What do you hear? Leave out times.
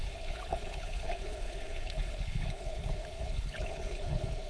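Sea water heard underwater.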